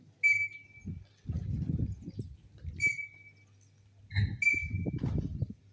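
Three short, sharp whistle blasts for drill commands. Between them come low, rumbling bursts of a large formation of cadets moving together, boots stamping in unison on the dirt parade ground.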